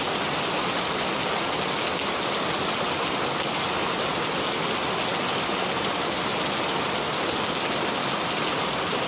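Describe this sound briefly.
Rain falling steadily: an even hiss of many drops splashing, holding the same strength throughout.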